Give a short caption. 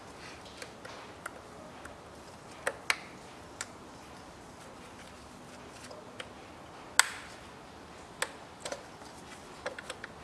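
Irregular sharp plastic clicks and snaps, some twenty spread out with pauses, from the latches of a Hyundai ix35 2.0 petrol engine's ignition coil connectors being lifted and pressed to unplug them, with hands handling the wiring.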